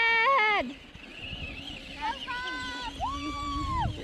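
High-pitched voices shouting: a long, loud, drawn-out shout of "go!" ending about a second in, then further held shouts and calls, quieter, in the second half.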